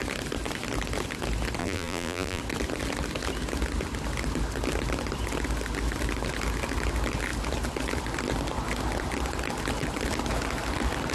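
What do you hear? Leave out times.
Light rain falling, with many separate drops ticking unevenly on hard surfaces over a faint hiss.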